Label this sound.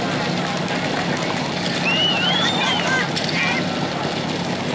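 starting shot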